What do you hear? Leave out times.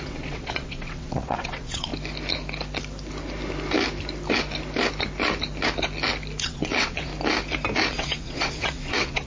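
Close-miked chewing of a mouthful of chicken fajita wrap, with many sharp, irregular wet mouth clicks and crunches all through. A steady low hum runs underneath.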